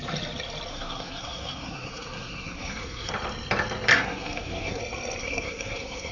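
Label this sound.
sink drain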